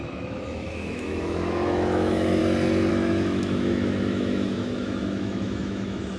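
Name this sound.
motor vehicle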